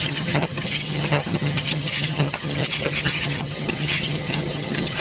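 Stiff plastic brush scrubbing the shell of a swimming crab (gazami) under a running tap in a stainless steel sink. Quick, repeated scratchy strokes over the steady run of water.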